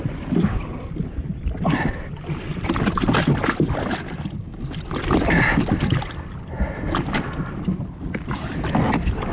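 Water slapping and splashing against a jet ski's hull on the open water, with irregular knocks and wind on the microphone.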